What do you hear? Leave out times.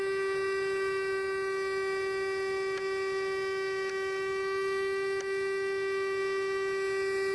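Pneumatic air scribe running continuously with a loud, steady buzzing whine at one pitch, chipping rock matrix away from a fossil dinosaur tooth.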